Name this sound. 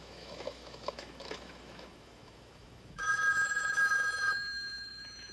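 telephone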